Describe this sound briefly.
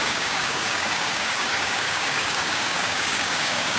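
Small waterfall in full flow: an even, steady rush of water pouring down a rock face and splashing below.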